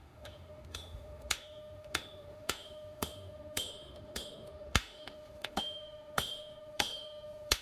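Hand hammer striking hot square steel stock on an anvil, about two blows a second, each with a short metallic ring from the anvil. The bar is being folded over on itself ahead of a forge weld.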